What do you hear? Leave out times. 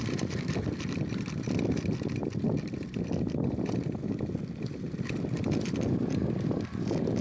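Wind buffeting the microphone of a handlebar-mounted camera on a moving bicycle, with light rattles and clicks from the bike as it rolls over the road.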